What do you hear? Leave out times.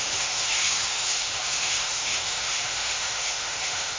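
Wet ground tomato, chilli and coriander masala paste sizzling steadily in hot oil in an aluminium kadhai as it is stirred with a metal spatula.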